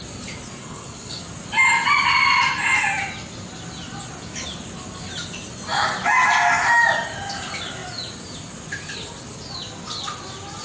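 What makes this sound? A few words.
rooster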